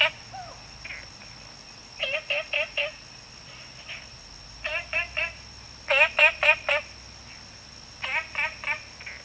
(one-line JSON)
{"title": "青蛙ㄚ婆ㄟ家民宿, Puli Township, Nantou County - A variety of chirping frogs", "date": "2016-05-17 21:44:00", "description": "Ecological pool, A variety of chirping frogs\nZoom H2n MS+XY", "latitude": "23.94", "longitude": "120.94", "altitude": "463", "timezone": "Asia/Taipei"}